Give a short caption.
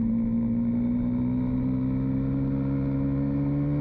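KTM RC single-cylinder motorcycle engine running hard under steady throttle on a track lap.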